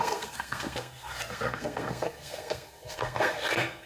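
Hands handling a Winsor & Newton Cotman plastic travel watercolour palette and its cardboard box on a wooden tabletop: soft rubbing and rustling with small clicks, then a few sharper plastic knocks and clicks about three seconds in.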